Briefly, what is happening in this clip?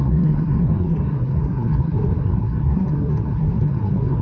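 Cabin noise of a Boeing 737-800 heard from a window seat over the wing on approach: the steady drone of its CFM56-7B turbofan engines and the airflow, with a constant low hum.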